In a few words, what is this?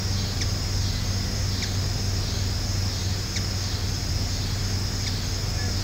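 insects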